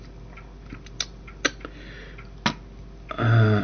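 A few short, sharp clicks, about three of them spread over a couple of seconds, from a cassette player's circuit board and plastic housing being handled. A man's voice starts near the end.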